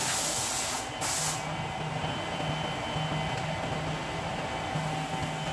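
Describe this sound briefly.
Steady machine hum with a low pulsing drone and hiss.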